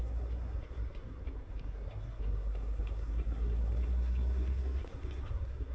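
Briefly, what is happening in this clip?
Steady low engine drone and road noise of a Volvo VNL860 semi truck driving on the highway, heard inside the cab. The drone changes in pitch and level a few times.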